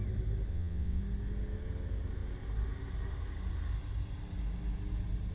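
Porsche 928's V8 running at low revs as the car rolls slowly past, a steady low engine rumble with slight changes in pitch and no hard revving.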